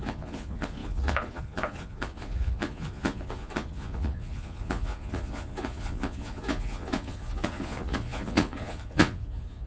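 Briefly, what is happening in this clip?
Pestle crushing and grinding spices in a cobek mortar: a long run of irregular sharp clicks and knocks, with a few dull thumps now and then.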